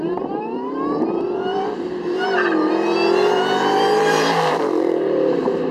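2003 Ford Mustang SVT Cobra's supercharged 4.6-litre V8, with a Borla exhaust and a smaller supercharger pulley, accelerating hard past the listener. Engine pitch rises, dips briefly at a gear change about two and a half seconds in, climbs again to its loudest as the car passes, then drops as it pulls away.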